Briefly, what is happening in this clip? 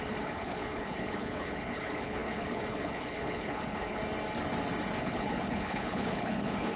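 Mobile apple press running steadily, its mill grinding apples into pulp.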